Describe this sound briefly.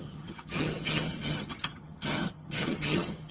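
Irregular scraping and rubbing as the Fluid Film aerosol can's long plastic extension hose is worked through the inside of a truck's rocker panel while it is sprayed and slowly pulled out.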